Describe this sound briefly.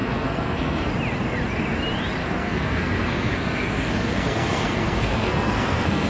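Steady road traffic noise.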